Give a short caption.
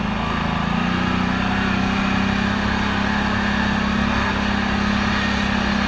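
ATV engine running while the quad is ridden along a dirt trail.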